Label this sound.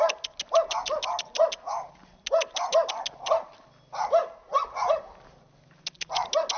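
dog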